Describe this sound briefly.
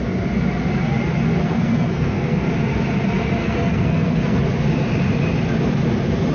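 Korail Class 312000 'Cube' electric multiple unit on Seoul Subway Line 1 pulling out of the station.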